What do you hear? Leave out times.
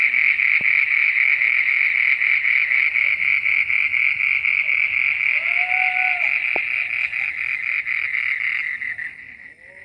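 Night chorus of calling animals.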